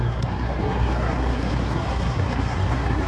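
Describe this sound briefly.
Caterpillar C15 diesel of a 2003 Kenworth T600 idling steadily with a deep, even hum.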